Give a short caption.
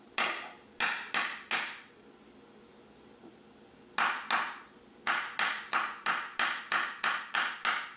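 Ramming rod knocked repeatedly down inside a PVC rocket motor casing, forcing a tight-fitting propellant grain segment into place. Sharp, briefly ringing knocks.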